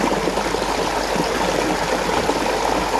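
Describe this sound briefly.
Water swirling in a whirlpool: a steady rush of flowing water with trickling, unbroken throughout.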